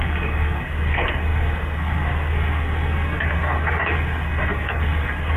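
Scattered light metallic clicks and ticks from a motorcycle's front wheel and brake caliper being handled, over a steady low hum.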